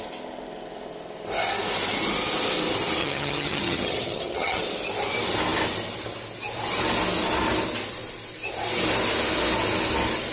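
Electric sewing machines running in bursts as fabric is stitched, with a steady motor hum underneath. The machines run hardest from about one and a half seconds in and again in two shorter spells near the end.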